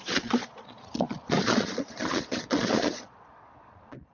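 Plastic bag of ice rustling and crinkling as it is handled, in a run of irregular bursts that stops about three seconds in. A single short click follows near the end.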